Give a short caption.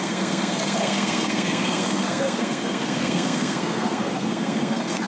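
A motor vehicle engine running steadily, with people's voices in the background.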